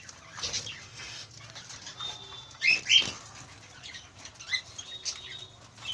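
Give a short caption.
Budgies chirping and squeaking in a wire cage.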